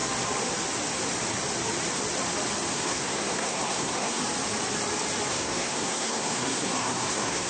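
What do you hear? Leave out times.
Fountain jets splashing steadily, a continuous rush of falling water, with a crowd's voices faint underneath.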